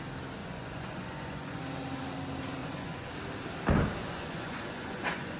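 Steady low vehicle hum inside a car, with one loud thump about three and a half seconds in and a lighter click about a second later.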